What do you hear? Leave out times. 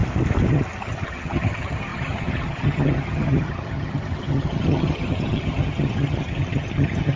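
A shallow stream trickling.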